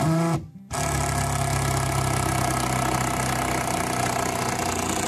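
A motor running steadily, loud and unchanging, starting abruptly about half a second in. Just before it there is a short, loud voice-like call.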